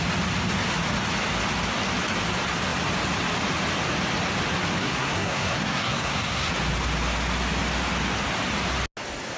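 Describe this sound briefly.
Heavy rain as a steady, loud rushing noise, first heard from inside a moving car with rain on the windscreen and road noise.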